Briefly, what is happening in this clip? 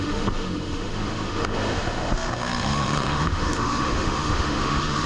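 Several motocross bikes racing at once, their engines revving up and falling back over and over, with overlapping notes that rise and fall.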